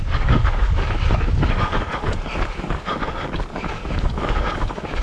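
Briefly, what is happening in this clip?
Wind buffeting the microphone of a camera carried by a runner, a loud steady rumble.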